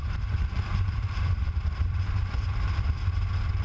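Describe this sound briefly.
Steady low rumble of road and wind noise from a camera mounted low beside the wheel of a moving Mini Cooper S, with tyres on asphalt and wind buffeting the microphone.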